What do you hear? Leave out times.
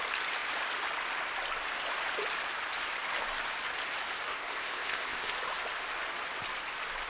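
Thunderstorm.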